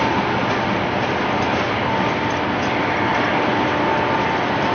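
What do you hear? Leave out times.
Freight cars of a long train rolling past close by: a steady, loud rumble of steel wheels on the rails with faint rhythmic clicking, and a steady high-pitched tone running through it.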